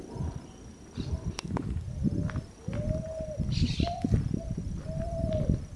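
A dove cooing: a series of about five soft coos, each a single clear note about half a second long, beginning a little over one and a half seconds in.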